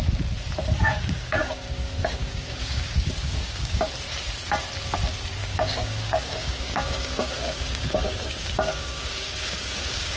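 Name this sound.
frying food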